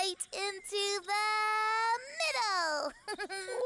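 A character's voice vocalising without words: short sung-like cries, then one long held note, then a gliding change of pitch near the end.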